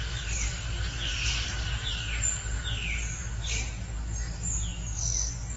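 A string of faint, short high-pitched chirps from a small animal, each falling in pitch, coming about once or twice a second over a low steady hum.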